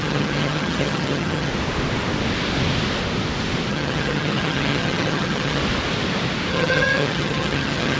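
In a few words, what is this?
ocean waves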